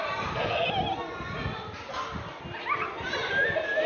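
A room full of children chattering and calling out over one another, with a high rising call near the end.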